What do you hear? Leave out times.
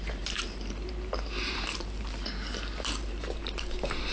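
Close-up mouth sounds of a toothless man biting into and gumming a microwaved bread pocket filled with minced meat and barley: repeated wet clicks and smacks, with a few louder spells of chewing.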